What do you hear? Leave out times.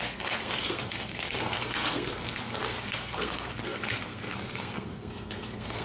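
Potato chip bags crinkling and rustling as they are handled, with chips crunched while eating; irregular crackles and snaps throughout.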